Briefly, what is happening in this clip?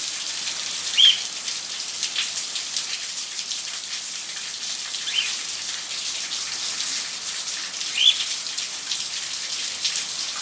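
Steady rain falling on a paved stone courtyard: a constant hiss with fine patter of drops.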